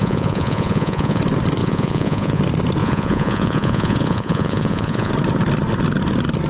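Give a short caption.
Minibike's small gasoline engine running steadily.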